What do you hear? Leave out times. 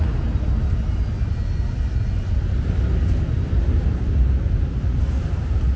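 Steady low rumble of an outdoor city background.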